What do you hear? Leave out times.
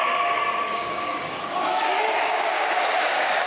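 A basketball bouncing on a sports-hall floor during play, with voices calling out and echoing around the large hall.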